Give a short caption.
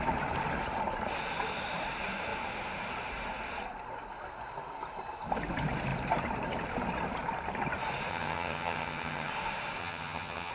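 Scuba breathing heard underwater through a camera housing.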